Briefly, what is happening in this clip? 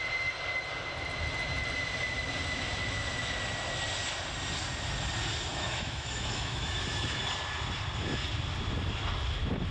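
Boeing 747-400F's four turbofan engines spooling up to takeoff thrust.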